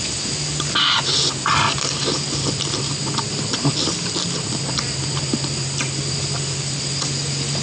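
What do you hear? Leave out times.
Mouth sounds of a person eating cooked crab by hand: many small wet clicks and smacks of chewing and sucking at the meat.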